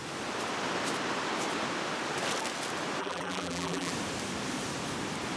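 Fish soup boiling hard in a cast-iron cauldron over a wood fire: a steady rushing bubbling with a few crackling pops from the fire. A short ringing clink sounds at the very start.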